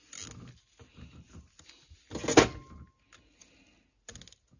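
Nylon zip tie being cinched around a rubber CV axle boot and trimmed with side cutters. Faint rustling of gloved hands and scattered small clicks, with a sharper click just past halfway and a quick cluster of clicks near the end.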